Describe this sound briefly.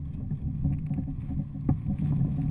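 Water rushing and splashing along the hull of a Laser II sailing dinghy moving fast under sail, mixed with wind buffeting the camera's microphone.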